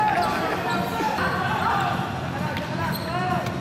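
A basketball bouncing on a hardwood court during live play, heard faintly, with faint voices of players and bench behind it.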